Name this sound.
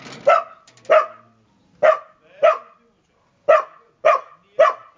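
dog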